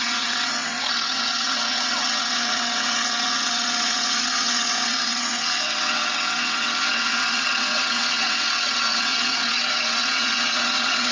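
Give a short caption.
Scroll saw running steadily with its blade cutting through a hand-fed board: a constant machine hum and buzz that stays even throughout.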